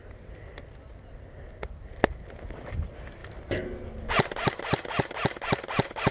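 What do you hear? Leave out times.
Airsoft rifles firing: scattered single sharp shots.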